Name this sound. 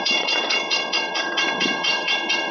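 crossing bell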